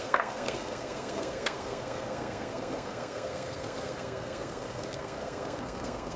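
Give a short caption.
Food sizzling steadily on a hot griddle.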